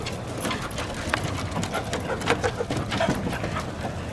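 Dogs' claws tapping on a wooden deck as several dogs trot across it: quick, irregular clicks.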